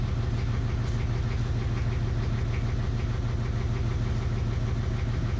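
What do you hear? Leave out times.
Excavator's diesel engine running steadily at idle, with an even low pulse.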